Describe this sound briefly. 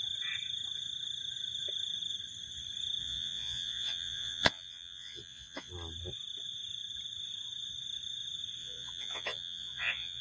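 Steady high-pitched chorus of night insects.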